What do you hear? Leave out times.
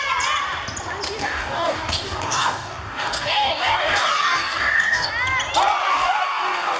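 Live youth basketball play on a hardwood court: the ball bouncing, with many short sneaker squeaks rising and falling on the floor. Voices call out over the play.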